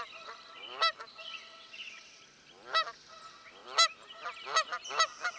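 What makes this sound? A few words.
goose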